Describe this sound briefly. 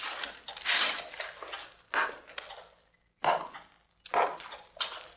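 Sheets of paper rustling and being shuffled in short, irregular bouts, with a few sharper taps as papers are leafed through and put down on a desk.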